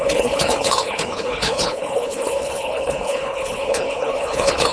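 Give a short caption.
Metal ladle scraping and clanking irregularly against a carbon-steel wok as fried rice is stir-fried and tossed, over a steady roar from the gas wok burner.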